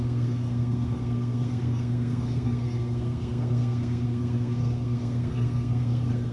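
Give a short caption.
Steady low mechanical hum with a faint higher tone above it, running evenly throughout.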